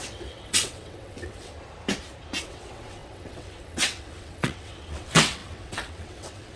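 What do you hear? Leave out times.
Irregular light clicks and knocks of tools or metal parts being handled.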